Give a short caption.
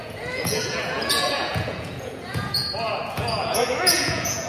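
Basketball bouncing on a hardwood gym floor during play, under many overlapping voices of players, coaches and spectators shouting and calling out, with the hall's echo.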